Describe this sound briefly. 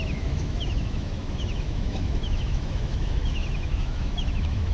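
A bird calling over and over.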